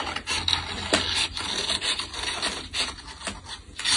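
Scissors snipping through a sheet of construction paper: faint, irregular short cuts with soft paper rustle.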